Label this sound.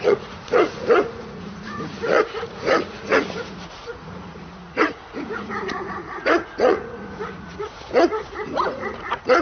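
dog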